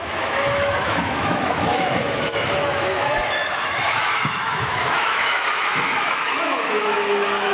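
Live game sound in a gym: a crowd's noise and shouting voices, with a basketball bouncing on the hardwood floor.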